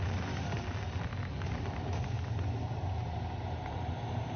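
Fireworks fired from the fountains, crackling with a few sharp pops over a steady low rumble.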